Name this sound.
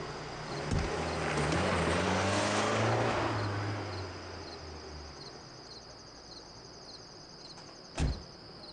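car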